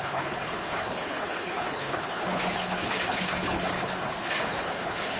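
A dove cooing in long, low notes that step down and back up, with a small bird's high, falling chirps repeating throughout. A few light clicks and knocks of split firewood being handled around the middle.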